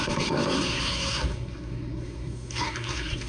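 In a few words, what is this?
pouring water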